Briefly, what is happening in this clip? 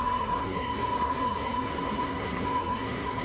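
Airbus A321neo's turbofan engines on the landing roll.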